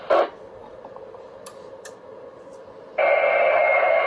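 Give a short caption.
FM amateur transceiver receiving the ISS voice repeater downlink: about five short transmissions of noisy, hard-to-understand speech, each cutting in and out abruptly with a squelch burst as it closes.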